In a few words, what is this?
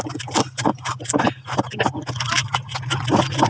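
knife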